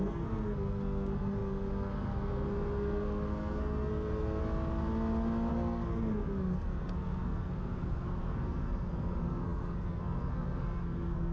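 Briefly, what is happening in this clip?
Toyota GR86's flat-four engine through a Borla S-type exhaust, heard from inside the cabin while driving, over steady road rumble.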